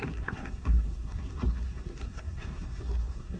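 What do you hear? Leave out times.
Sea water splashing and lapping against a small outrigger canoe's hull, with a low wind rumble on the microphone.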